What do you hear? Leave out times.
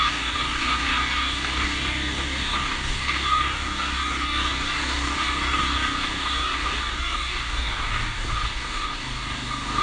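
Motorcycle engine running at low road speed on a gravel track, its note shifting up and down a few times as the throttle opens and eases, with a few light knocks from the road.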